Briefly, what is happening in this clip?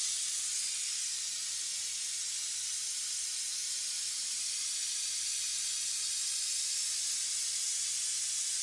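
AudioFrog car-audio tweeter playing pink noise through a passive crossover for a frequency-response reading: a loud, steady hiss with no low end.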